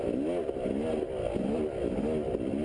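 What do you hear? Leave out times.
Dirt bike engine under way on a trail.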